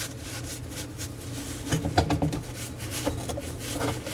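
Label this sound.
locking pliers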